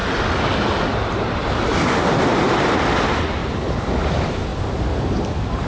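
Ocean surf washing onto a beach, one wave swelling and then fading about halfway through, with wind on the microphone.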